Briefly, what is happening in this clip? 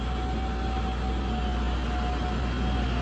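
Steady low rumble and hiss of construction-site room noise inside an unfinished building, with a thin steady whine throughout.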